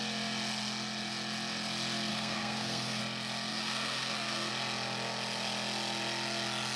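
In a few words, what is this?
truck engine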